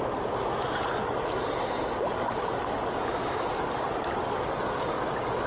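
River current rushing steadily, with a couple of small clicks about two seconds in.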